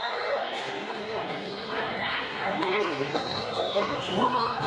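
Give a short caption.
Basketball game sounds in a large gym: a ball bouncing on the hardwood court and players and spectators shouting and talking, all with hall echo.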